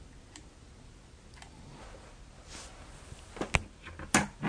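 Hard plastic Mattel WWE Elite action figures knocking against each other and the surface they stand on. Several sharp clacks come in the last second and a half, the loudest near the end.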